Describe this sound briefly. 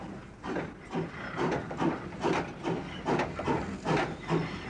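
Steam locomotive working hard.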